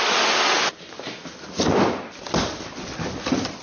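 Cardboard shipping box being opened and handled: a steady rushing hiss that cuts off about a second in, then a few dull cardboard thuds, the loudest about two seconds in.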